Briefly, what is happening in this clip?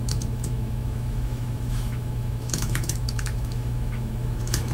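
Typing on a computer keyboard: irregular runs of keystrokes with short pauses, a couple of strikes standing out louder, over a faint steady hum.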